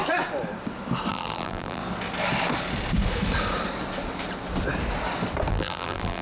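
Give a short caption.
A wrestler's body slammed down onto plywood boards.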